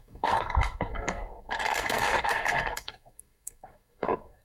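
Pieces of rough Lightning Ridge opal clicking and scraping against each other and the tray as fingers pick through them, with a run of rattling over the first three seconds and a single sharper click about four seconds in.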